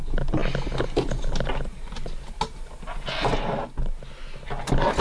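Camera being handled and lowered, its microphone picking up irregular rubbing, bumps and clicks from a sleeve brushing against it.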